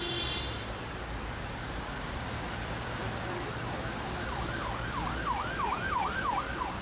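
Emergency-vehicle siren in fast yelp mode, a rapid rising and falling wail about three times a second, starting about four and a half seconds in, over a steady low rumble.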